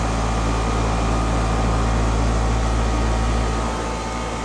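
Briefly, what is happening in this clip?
Bryant 3-ton straight-cool condensing unit running, its Copeland scroll compressor humming steadily under the condenser fan's air noise.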